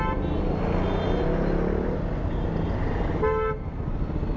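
Vehicle horns honking in heavy city traffic: a short honk at the start and a second, lower-pitched one about three and a half seconds in. Underneath is the steady running of the rider's single-cylinder KTM Duke 200 engine and the surrounding traffic.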